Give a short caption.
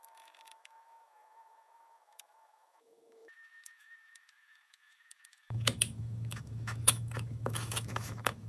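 Craft knife cutting and scraping through a thin piece of wood.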